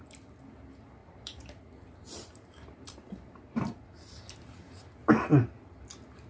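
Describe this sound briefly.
Close-up eating sounds: chewing, wet mouth clicks and lip smacks as food is eaten by hand.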